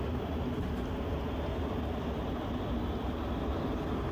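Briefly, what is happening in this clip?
Montreal Metro Azur (MPM-10) rubber-tyred metro train heard from inside the car as it pulls out of a station and runs through the tunnel.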